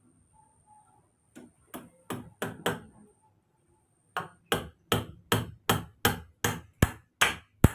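Hammer blows on a green bamboo rung: four or five strikes about one and a half seconds in, a short pause, then a steady run of blows at about two and a half a second.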